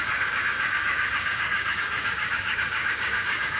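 N scale model trains running on the layout's track: a steady whir of small locomotive motors and wheels on the rails.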